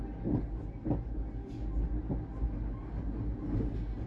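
Corcovado electric rack-railway train running downhill: a steady low rumble and hum, with a few knocks from the wheels on the track.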